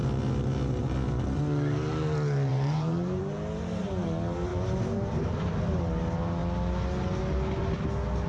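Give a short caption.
Drag-racing car engines.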